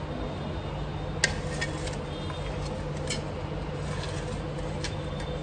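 Steel utensils clinking: a sharp metal clink about one and a half seconds in, then a few lighter taps, as roasted brinjals are set down on a steel plate. Under it runs a steady low hum.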